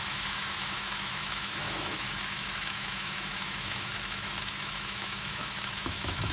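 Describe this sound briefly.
Diced potatoes and carrots frying in olive oil with sliced sausage in a ceramic-coated pan.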